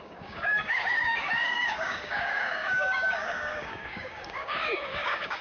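A flock of desi chickens calling loudly over one another as men rush in to catch them, with short knocks of running feet near the end.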